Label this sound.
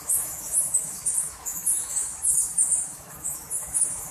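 animal squeaks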